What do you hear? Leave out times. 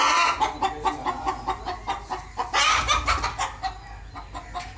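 Chicken clucking in a rapid, even run of short calls.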